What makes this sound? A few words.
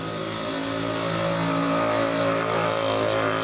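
vehicle engine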